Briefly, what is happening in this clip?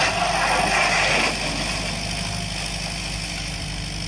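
JCB 8050 mini excavator at work: a diesel engine running steadily, with several bursts of scraping and clatter as the bucket digs soil and tips it into a tipping trailer.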